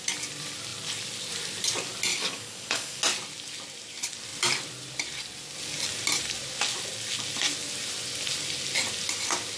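Slotted steel spatula scraping and knocking against a wok as it stirs a dry ground-bean and chili mixture, in irregular strokes one or two a second. A low steady frying hiss runs underneath.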